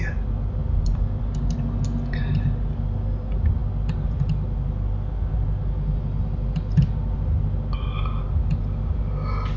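Scattered clicks of a computer mouse and keyboard, a dozen or so at irregular intervals, over a low steady hum.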